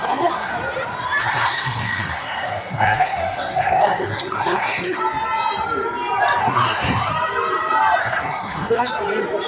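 Basketball dribbled on a hardwood gym floor, repeated low bounces carrying in a large hall, over steady crowd voices and shouts.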